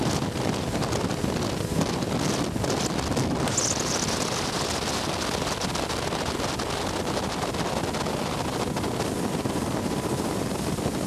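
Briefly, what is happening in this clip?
Loud wind buffeting the microphone and rushing water from motorboats running at speed.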